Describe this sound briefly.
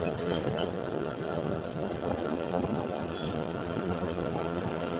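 Mahindra tractor's diesel engine running steadily under way, heard from the driver's seat. A few brief vehicle horn toots sound over it.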